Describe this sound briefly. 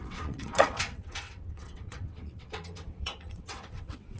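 Ratchet chain binder being cranked to tighten a tie-down chain: a few scattered clanks of chain and hardware.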